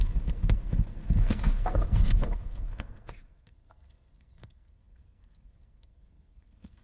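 Turkey clucking close by over a heavy low rumble. The sound cuts off abruptly about three seconds in, leaving only a few faint ticks.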